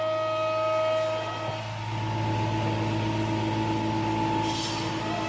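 CNC router spindle whining steadily as it cuts through a wood panel, over a low steady hum. About one and a half seconds in, the whine shifts to a different pitch as the cut changes.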